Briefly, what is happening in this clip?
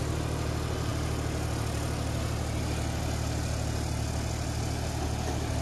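John Deere 5310 tractor's three-cylinder diesel engine running steadily under load, driving a Saraswathi rotavator that chops banana stalks and leaves into the soil.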